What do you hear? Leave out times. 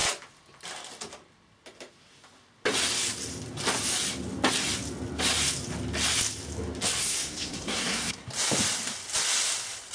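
Birch-twig besom brush sweeping: quick, scratchy strokes across a wooden workbench.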